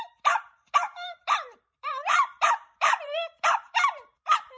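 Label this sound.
dog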